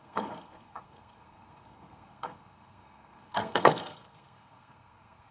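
Channel-lock pliers and a metal chandelier frame clanking as stuck wires are wrenched at inside the arm: a few scattered clinks, then a quick cluster of louder metal clanks about three and a half seconds in.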